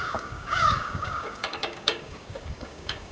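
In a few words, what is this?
bird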